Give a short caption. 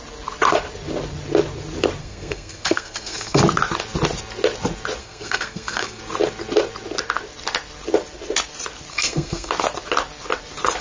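Sharp, crisp crunches of an unglazed baked-clay pot being bitten and chewed close to the microphone.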